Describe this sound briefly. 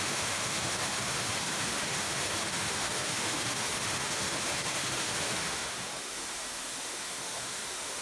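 Water rushing steadily over a small rocky waterfall in a stream.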